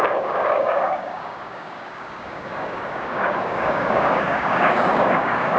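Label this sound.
airplane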